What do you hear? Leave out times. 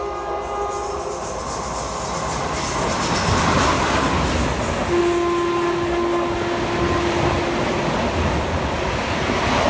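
An express train drawn by a WAP-4 electric locomotive passes through the station at speed without stopping.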